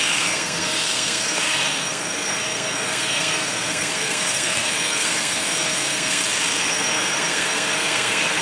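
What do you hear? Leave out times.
Vacuum cleaner running steadily on carpet, a constant rushing hiss with a steady whine, picking up hair and loose diamond painting drills.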